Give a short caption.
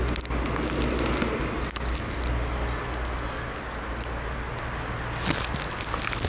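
Irregular crackling and clicking from a handheld phone being moved.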